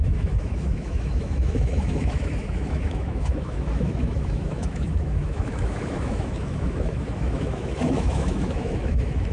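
Wind rumbling on the microphone over the wash of calm sea against shore rocks, with a brief louder rush about seven and a half seconds in.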